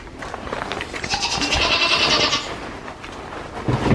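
Goat kid giving a single raspy, breathy bleat about a second and a half long in the middle, after a few soft clicks.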